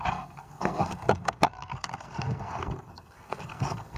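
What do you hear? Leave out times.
Handling noise from a Sony Bloggie camera with a panoramic lens attachment being gripped and moved by hand: rubbing and scraping on the casing with irregular knocks and bumps.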